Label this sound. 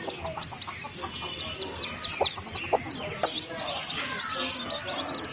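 chick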